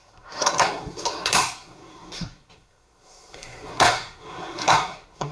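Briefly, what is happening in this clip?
Irregular clicks and knocks of hand work on a metal drawer slide, plywood and screws, some in quick clusters.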